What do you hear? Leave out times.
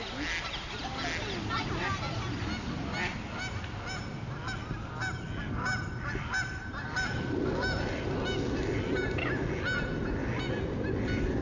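Birds calling over and over in short, honking calls.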